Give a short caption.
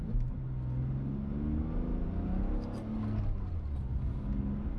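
Car engine heard from inside the cabin, revving up and easing off again and again as the car accelerates and slows through the turns of a track layout, its pitch climbing and dropping several times.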